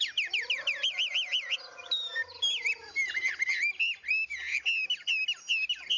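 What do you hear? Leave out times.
Several small caged songbirds in an aviary chirping and twittering at once, with many rapid overlapping high calls and trills.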